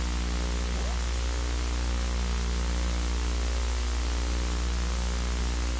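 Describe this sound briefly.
Low, steady electrical hum with a bed of hiss: the line noise of a VCR capture while the deck outputs a blank blue screen with no tape playing.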